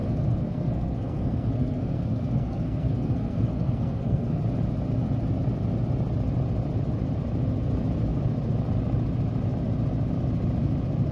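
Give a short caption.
B-29 Superfortress's four Wright R-3350 radial engines running, loud and steady.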